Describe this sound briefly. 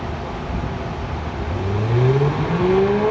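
BMW E92 M3's V8 engine at full throttle on a chassis dynamometer, revving up through the gears.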